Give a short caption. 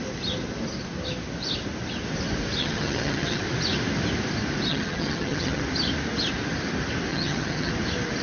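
Sparrows chirping: short high chirps repeating irregularly, over a steady low background rumble.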